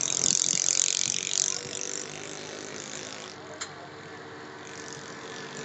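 Railway crane lifting a suspended goods wagon body: a loud mechanical rattling for the first couple of seconds, then the crane running steadily, with one sharp click about four seconds in.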